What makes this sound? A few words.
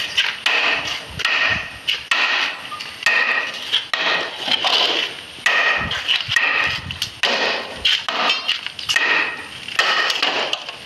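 bamboo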